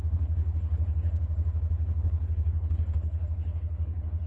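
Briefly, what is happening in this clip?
A low steady tone pulsing on and off rapidly and evenly, an isochronic-tone backing bed, with faint steady higher tones above it.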